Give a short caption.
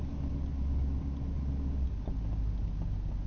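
Vehicle engine and road noise heard from inside the cabin while driving.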